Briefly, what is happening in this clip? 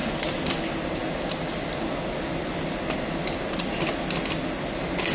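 Keys of a desktop calculator pressed with a pen tip as a multiplication is keyed in: about ten irregular clicks.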